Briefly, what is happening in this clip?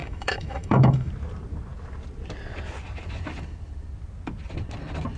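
Knocks, clicks and scrapes of painting materials being handled on a worktop.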